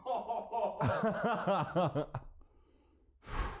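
Men laughing into close microphones: a run of quick, evenly repeated laughter pulses lasting about two seconds, then a short, loud breath near the end.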